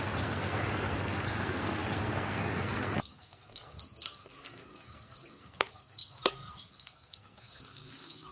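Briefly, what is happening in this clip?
Battered tempe deep-frying in hot oil in a wok.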